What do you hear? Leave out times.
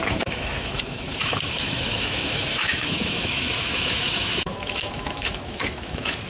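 Scattered light clicks of a lighter and of small smoke-ball fireworks being handled.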